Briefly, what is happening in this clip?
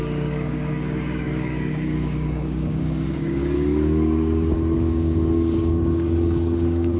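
Small outboard motor on an inflatable pontoon boat opening up to full throttle.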